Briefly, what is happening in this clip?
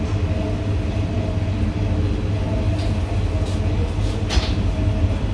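Steady low hum of a café's background, with a few brief knocks and clicks.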